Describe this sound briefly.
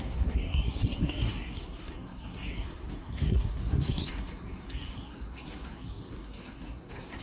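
A juvenile European goldfinch held in the hand, with soft rustling and wing flutters as it stirs in the grip, and a few faint chirps.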